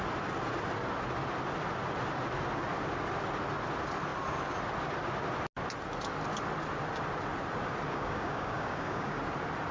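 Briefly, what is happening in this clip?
Steady road and engine noise inside a car's cabin while driving through a highway tunnel.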